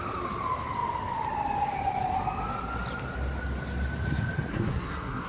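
A siren wailing, its pitch sliding slowly down and back up about once every five seconds.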